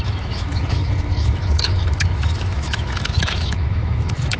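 Irregular small clicks and taps of the metal mounting bolts being handled and put back into the new camshaft actuator solenoids, over a low steady hum.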